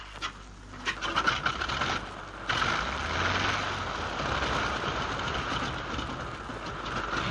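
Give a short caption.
A few sharp clicks and knocks.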